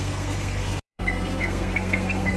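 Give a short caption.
Diesel engine of an Ajax Fiori self-loading concrete mixer running steadily, growing gradually louder.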